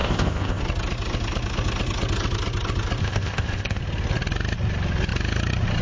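Tractor's four-cylinder diesel engine comes on suddenly at the start and then runs at a steady idle with an even, rapid exhaust beat.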